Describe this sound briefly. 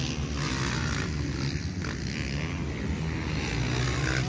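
Several off-road racing motorcycles running across loose beach sand, their engine pitch repeatedly rising and falling as the riders rev and shift, over a steady low drone.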